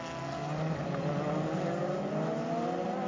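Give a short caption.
Endurance prototype race cars at speed, among them a Peugeot 9X8 with its twin-turbo V6 hybrid. Several engines overlap, their pitch repeatedly rising and falling as the cars accelerate, change gear and slow for corners.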